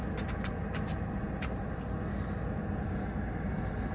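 Steady low background hum, with a few light clicks and ticks in the first second and a half as a plastic water-separator bowl is threaded by hand onto a spin-on diesel fuel filter.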